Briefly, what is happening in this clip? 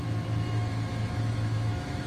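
Brown & Sharpe coordinate measuring machine running a scanning probe around the bore of an aluminum ring: a steady low hum that swells and eases in stretches as the axes move, with faint steady whines above it.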